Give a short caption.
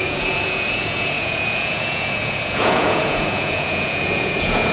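Art-Tech UFO, a small electric four-channel coaxial RC helicopter, with its motors and rotors giving a steady high whine as it flies.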